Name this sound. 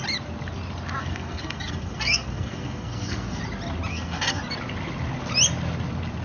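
lorikeet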